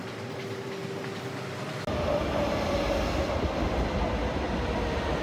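Metro station hum by a running escalator, then, about two seconds in, a São Paulo metro train running along the platform: a loud low rumble with a motor whine that falls in pitch.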